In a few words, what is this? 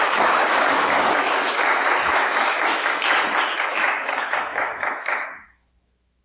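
audience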